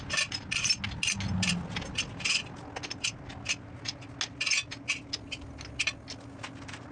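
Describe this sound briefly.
Hand ratchet wrench clicking as rocker-arm studs are run down into a Pontiac V8 cylinder head.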